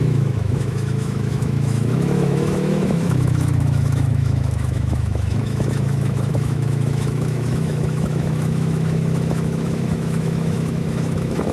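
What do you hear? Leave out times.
Side-by-side UTV engine running under way, heard from the cab: a steady drone whose pitch rises and falls with the throttle a couple of times, with occasional knocks and rattles as it rides over the stony track.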